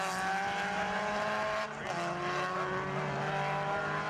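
Racing touring car engines at full throttle accelerating out of a corner, the pitch rising. There is a brief break and drop in pitch about two seconds in, an upshift, then the revs climb again.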